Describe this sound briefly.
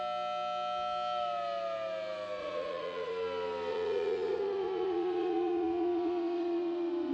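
Federal Signal Thunderbolt 1000T outdoor warning siren sounding a loud, steady tone at an even volume: its rotator is broken, so the horn stays fixed and does not sweep.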